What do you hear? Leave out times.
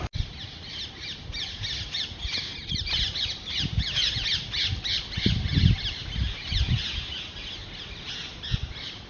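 Rose-ringed parakeets giving many quick, shrill, overlapping squawking calls, over scattered faint low thumps.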